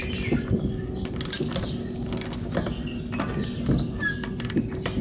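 Irregular metallic clicks and clinks of a socket and long bar working a loosened 32 mm front axle hub nut on a car wheel.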